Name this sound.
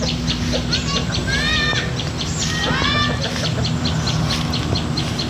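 chicken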